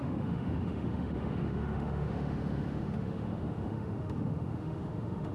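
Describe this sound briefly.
Steady low rumble of road traffic in a busy street.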